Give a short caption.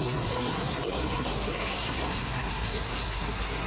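Diesel engine of heavy earthmoving machinery running steadily.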